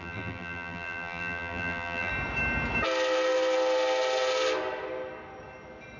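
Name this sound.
train horn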